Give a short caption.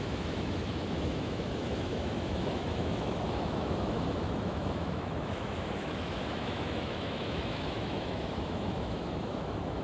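Ocean surf breaking and washing up a sandy beach, with wind on the microphone; the rush swells and eases slowly with the waves.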